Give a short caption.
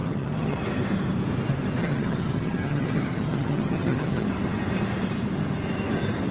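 Double-stack intermodal freight train's loaded well cars rolling past: a steady rumble of steel wheels on rail with a regular clickety-clack of the wheelsets.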